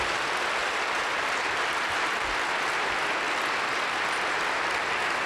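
Audience applauding: steady clapping from a large crowd, even in level throughout.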